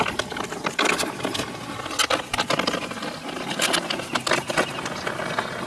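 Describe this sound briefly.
Ratchet wrench with a 10 mm socket and metal bolts giving irregular clicks and taps as bolts are fitted along the top of a truck grille.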